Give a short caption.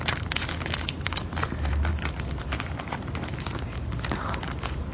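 Plastic blind-bag wrapper crinkling and crackling irregularly as it is handled and torn open.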